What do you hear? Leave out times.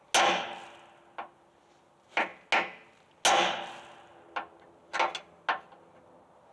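Hammer blows on a punch driving at a drilled-out half-inch factory rivet: about a dozen sharp metallic strikes in irregular groups, the three heaviest leaving a ringing tail. The rivet, swollen tight in its hole, is not budging.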